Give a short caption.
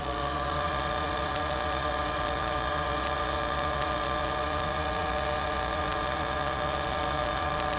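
Motor of the aircraft carrying the camera, running steadily as a whine of several tones.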